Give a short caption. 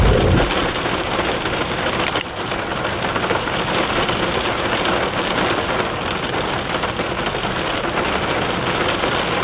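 Steady rain pattering on a car's roof and windows, heard from inside the car.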